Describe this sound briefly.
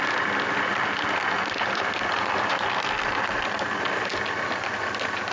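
OO gauge model train running on the layout's track: a steady whir with many irregular small clicks of the wheels over rail joints and pointwork.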